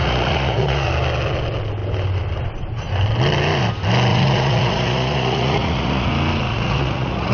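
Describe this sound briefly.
Mega truck engines revving hard, their pitch climbing and dropping again and again as the trucks throttle through a dirt obstacle course.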